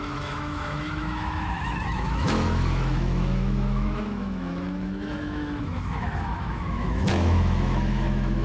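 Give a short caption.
Drift cars sliding in tyre smoke: engines revving up and down with tyres squealing and skidding, and a few sharp cracks along the way.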